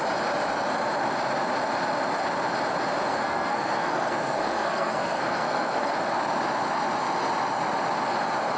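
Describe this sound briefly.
Bernzomatic BZ8250HT propane hand torch turned up full and firing into a small insulated pipe furnace: a loud, steady rushing flame noise, heating a crucible of metal to melting.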